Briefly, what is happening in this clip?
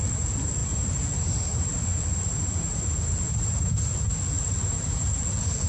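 Insects droning in one steady, unbroken high-pitched whine, over a low rumble, with a few sharp clicks scattered through.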